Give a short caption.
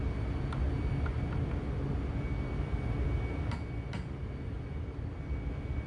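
Steady, loud drone of heavy machinery running, with a constant high whine on top. A few short metallic clicks sound over it as a hand bearing puller is worked on the shaft of an electric motor's rotor.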